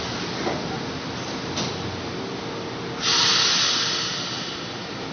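São Paulo Metro Line 1 train standing at the platform with a steady hum, a sharp click a little after one and a half seconds in, then a loud hiss of released air about three and a half seconds in that fades over a second as the doors close.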